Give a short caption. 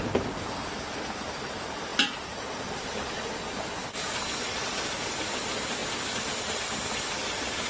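Greens frying with a steady hiss in a steel wok over a wood fire, with four sharp clanks of a metal spatula against the wok.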